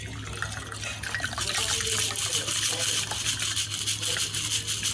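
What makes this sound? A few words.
liquid pouring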